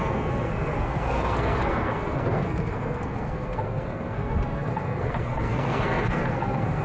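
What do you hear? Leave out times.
Steady street traffic noise heard while moving along a road: engines and road rumble.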